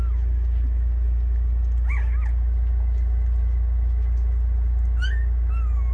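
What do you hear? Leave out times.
Two-week-old Labrador retriever puppies whimpering and squeaking, with short high-pitched cries scattered through, over a steady low hum.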